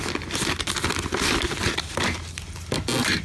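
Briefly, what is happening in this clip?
A clear plastic packaging bag rustling and crinkling while a coiled cable with metal alligator clips is handled, with sharp clicks and clinks from the clips.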